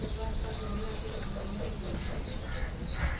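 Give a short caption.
Green marker squeaking faintly on a whiteboard as Devanagari letters are written.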